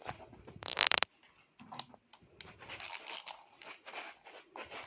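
A dog's vibrating ball toy gives one loud, rattling buzz for about half a second, about a second in. Softer scuffling and mouthing noises follow as the dog holds and tugs the toy.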